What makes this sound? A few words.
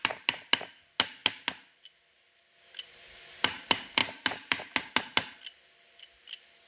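clutch pack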